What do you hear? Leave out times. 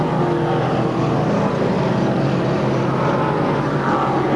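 Dirt modified race car's V8 engine running hard at racing speed. Its pitch rises and falls repeatedly as the car laps the track.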